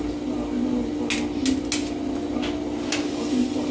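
A small spice jar being shaken and tapped over the counter: about four sharp clicks, three in quick succession a little after a second in and one more about three seconds in, over a steady low hum.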